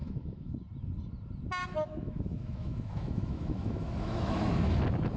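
Class 66 diesel freight locomotive giving a short horn toot about one and a half seconds in, then drawing close and passing, its EMD two-stroke diesel engine and wheels growing louder to a peak near the end as the cement tank wagons start rolling by.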